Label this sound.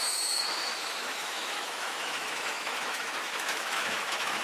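gas hiss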